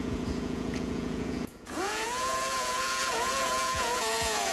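A steady low hum, then a handheld die grinder spins up about two seconds in with a quickly rising whine. It runs at high speed, its pitch dipping and sagging as the bit cuts into the aluminium bellhousing, and falls away near the end.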